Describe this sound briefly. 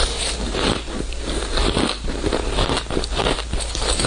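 Shaved ice being bitten, crunched and chewed in quick succession, with a spoon scooping through the icy mound between mouthfuls.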